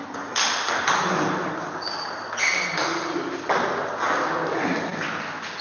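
Table tennis rally: the celluloid-type ball clicks off the bats and the table, about two hits a second, each with a short echo.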